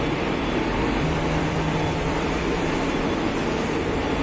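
Loud, steady hum of a row of split air-conditioner outdoor units running, their fans and compressors droning, with a low steady tone joining about a second in.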